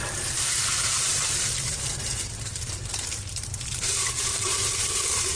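Thin disposable plastic gloves crinkling and rustling as hands handle raw chicken legs and pack them into a glass canning jar.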